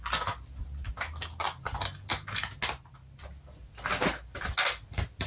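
Plastic makeup packaging (tubes, compacts, pencils) clicking and knocking as it is picked up, handled and dropped into plastic organizer trays: a string of short, irregular clatters, the loudest a little before the end.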